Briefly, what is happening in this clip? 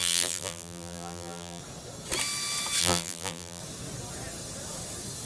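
Automatic-feed pistol-grip screwdriver driving two screws into a metal plate.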